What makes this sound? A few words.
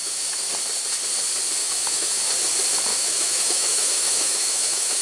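steam locomotive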